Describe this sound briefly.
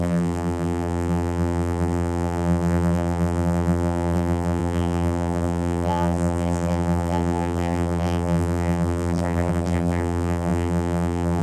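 Steady low drone of an airliner cabin in flight, with faint, indistinct voices of people talking nearby.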